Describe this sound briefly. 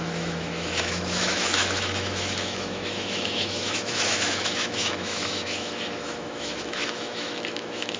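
Paper towel rubbing and rustling against a guitar's finished top as squeezed-out epoxy is wiped from around a freshly set maple plug, in uneven scratchy strokes.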